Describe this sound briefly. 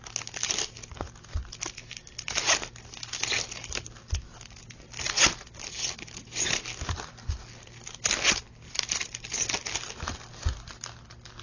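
Trading-card pack wrappers crinkling and tearing as packs of 2015 Topps Valor football cards are ripped open and the cards pulled out, in irregular bursts of crackle throughout.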